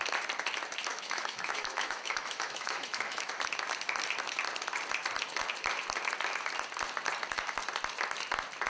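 Audience applauding: many hands clapping in a dense, irregular patter that runs on evenly.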